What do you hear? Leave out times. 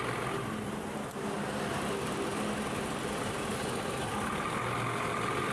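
Road traffic: motor vehicle engines running close by, a steady engine hum that rises and falls a little.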